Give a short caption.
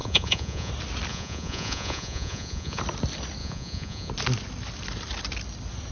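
A steady high-pitched insect drone, with a few brief crackles and snaps of movement through dry undergrowth.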